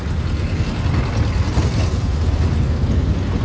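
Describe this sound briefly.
Engines of a bus and a JCB backhoe loader running as they drive through flood water on a street, a steady low rumble with water swishing around the wheels.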